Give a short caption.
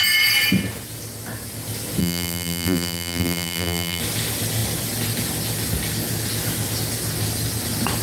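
Metal spoon and wire whisk scraping and clinking against a glass measuring cup while stirring a thick batter of milk, cornstarch and flour whose cornstarch has clumped.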